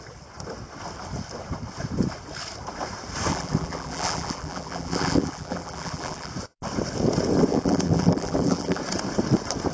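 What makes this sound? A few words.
wind and water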